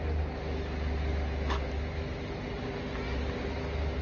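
Heavy vehicle engine running steadily with a low rumble, with one sharp click about two seconds in.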